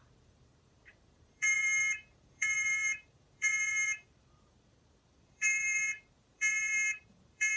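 First Alert smoke alarm horn sounding the temporal-three evacuation pattern: three loud, shrill beeps about a second apart, a pause, then three more. This is the pattern an alarm gives when its test button is held.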